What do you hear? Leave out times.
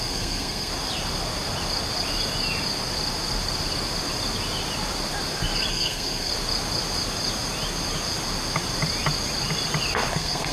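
Steady, high-pitched, finely pulsing chorus of forest insects.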